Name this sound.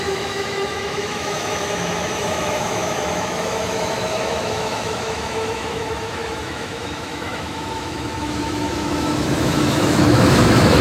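freight train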